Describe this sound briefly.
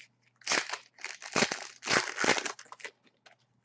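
Trading cards being slid and flicked one by one.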